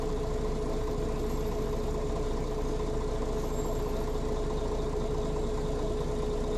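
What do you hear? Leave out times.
Mercedes-Benz Citaro G articulated city bus running, heard from inside the passenger cabin: a steady low drone with a constant tone over it.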